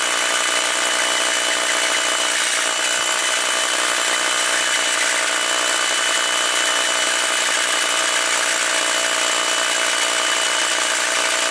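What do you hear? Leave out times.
Corded hammer drill with a carbide bit boring a hole into granite, running steadily without a break. The hole is for feathers and wedges to split the stone.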